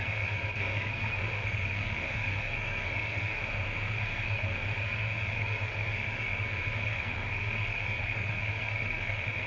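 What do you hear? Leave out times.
Air Tractor 402B's turboprop engine and propeller in steady cruise, heard from inside the cockpit.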